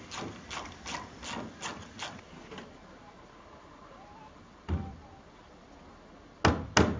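A ratchet clicking in steady strokes, about two or three a second, as a long screw is driven through the roof sheeting into the wooden batten; it stops about three seconds in. One knock follows, and near the end a hammer starts driving nails into the wooden ridge board with quick, loud blows.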